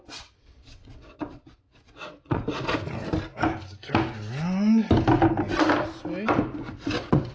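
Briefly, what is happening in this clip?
Plywood boards being set and shifted into a wooden frame by hand: irregular wooden knocks and board rubbing against board.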